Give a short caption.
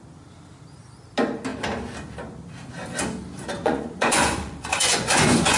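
Long primed steel body panel for a Porsche 914 clunking against metal as it is handled and test-fitted.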